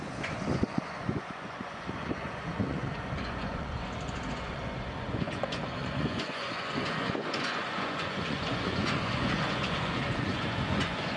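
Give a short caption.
A Ford F650 dump truck's Caterpillar 3126 six-cylinder turbo diesel running.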